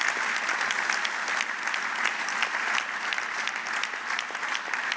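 A large audience applauding: many hands clapping steadily in a dense, even patter.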